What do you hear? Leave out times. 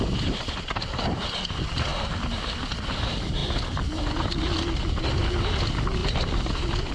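Mountain bike running fast down a rough dirt trail: wind rushing over the camera microphone, with the tyres and the bike rattling and knocking over bumps.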